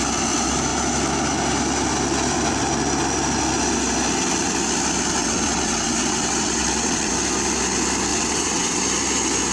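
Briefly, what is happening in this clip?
Komatsu PC200 hydraulic excavator's diesel engine running steadily while it digs, with a steady high whine on top.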